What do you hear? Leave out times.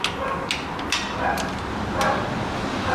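Sharp metallic clicks and clacks of a socket wrench and extension on the cylinder head bolts of a Toyota 3S-FE engine as they are torqued to 49 N·m.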